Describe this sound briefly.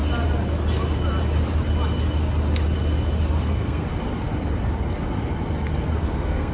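Street ambience.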